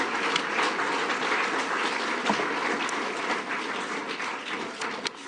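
Audience applauding, the clapping growing fainter and then cutting off suddenly near the end.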